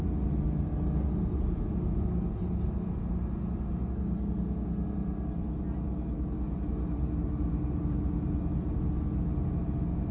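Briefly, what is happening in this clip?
Inside a 2005 Mercedes-Benz OH1728 bus under way: its rear-mounted diesel engine and ZF automatic transmission run steadily under road rumble.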